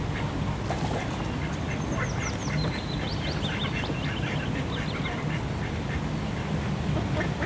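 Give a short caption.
Birds calling.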